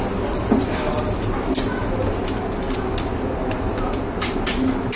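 Metal tweezers and a pry tool clicking and scraping against an opened phone's frame and internal parts: faint, scattered light ticks, with a sharp click a little under two seconds in and a louder one near the end.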